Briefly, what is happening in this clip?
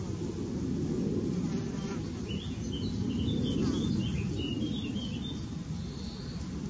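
An insect buzzing past a couple of times, its pitch rising and falling, over a steady low outdoor rumble.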